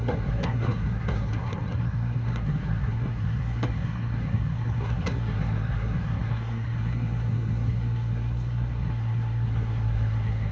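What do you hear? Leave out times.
Sumitomo S160 hydraulic excavator's diesel engine running steadily as the machine digs a ditch.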